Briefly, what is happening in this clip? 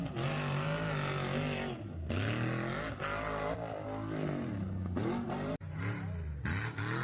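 Mud truck's engine revving hard, rising and falling over and over as the truck tears around the dirt track.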